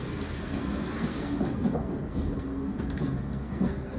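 Heritage railway passenger carriage running along the track, heard from inside: a steady low rumble and rattle with occasional short knocks from the wheels and running gear.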